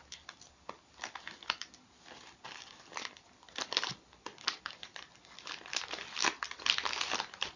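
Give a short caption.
Packaging unwrapped by hand.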